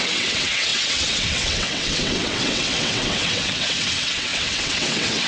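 Coral trout fillets sizzling in a hot frying pan over a campfire. The sizzle swells louder about four and a half seconds in as more pieces go into the pan. Wind is on the microphone.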